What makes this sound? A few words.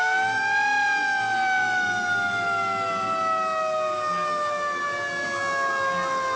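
siren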